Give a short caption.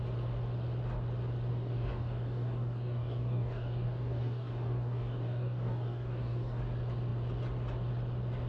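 Farm tractor's engine running steadily under way, a constant low hum with no change in speed.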